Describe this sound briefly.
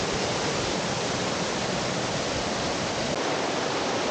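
Waterfall pouring and splashing over bare rock, heard from right inside the falling water as a loud, steady rush.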